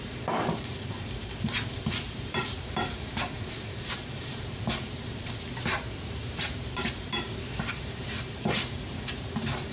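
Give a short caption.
A black slotted nylon spoon stirring and scraping a thick fish-cake mixture in a nonstick skillet, with irregular clacks against the pan.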